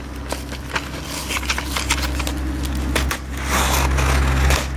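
A knife cutting into a cardboard box, with irregular clicks and scraping as the box is handled and sliced, and a longer scratchy cut about four seconds in, over a low steady hum.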